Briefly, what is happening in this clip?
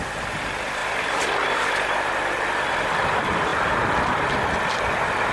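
English Electric Class 37 diesel locomotive running past at a distance with its passenger train.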